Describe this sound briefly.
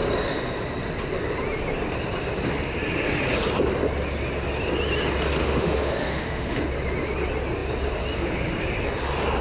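Radio-controlled late model race cars whining high and wavering, the pitch rising and falling as they lap the dirt oval.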